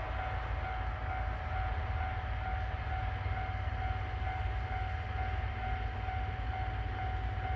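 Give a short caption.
Train approaching.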